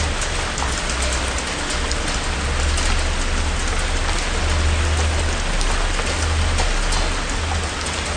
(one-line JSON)
{"title": "morning rain - morning rain, st. gallen", "description": "light rain on leaves, terrace, metal table. recorded aug 15th, 2008.", "latitude": "47.43", "longitude": "9.40", "altitude": "702", "timezone": "GMT+1"}